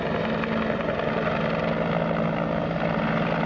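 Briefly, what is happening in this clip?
Bell 412 four-bladed twin-engine helicopter flying past, with a steady beat of rotor and turbine whose pitch slowly rises and falls.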